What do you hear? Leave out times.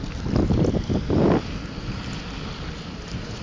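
Small, choppy waves washing and splashing against the side of an inflated AquaDam water-filled barrier tube, under steady wind buffeting the microphone.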